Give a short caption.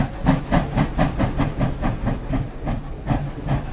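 Steam locomotive pulling away: a blast of steam hiss cuts off just as it starts.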